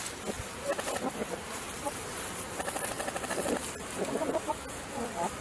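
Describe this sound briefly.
Chickens clucking quietly in short runs.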